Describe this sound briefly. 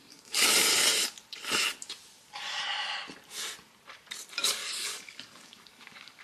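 A person slurping instant ramen noodles in a series of loud, noisy bursts through the first two thirds.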